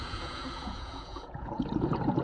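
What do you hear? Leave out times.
Scuba diver breathing underwater through a regulator.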